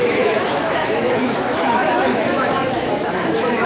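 Crowd of students chattering: many young voices talking over one another, with no single voice standing out.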